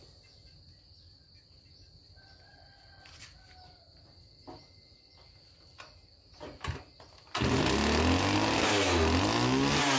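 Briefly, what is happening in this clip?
Small petrol engine of a Japanese trench-digging machine started again after a faint high steady trill and a few clicks.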